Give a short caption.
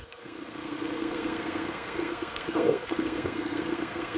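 Underwater ambience picked up through a camera's waterproof housing.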